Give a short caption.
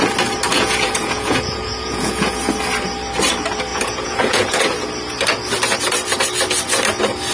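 Irregular clicks, taps and cloth rubbing as the plastic casing and ink-tank unit of an opened Epson L3110 inkjet printer are wiped and handled, with a faint steady hum underneath.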